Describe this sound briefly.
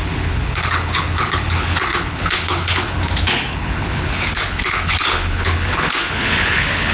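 Hand tools and metal parts clicking, knocking and scraping during motorcycle repair work.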